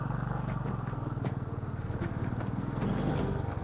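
Single-cylinder engine of a Royal Enfield Classic motorcycle running at low revs with a steady pulsing exhaust beat as the bike pulls off the roadside onto the road. There is a brief dip about three seconds in.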